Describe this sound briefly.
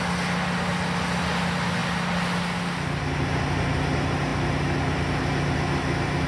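New Holland CX8.85 combine harvester running while threshing barley.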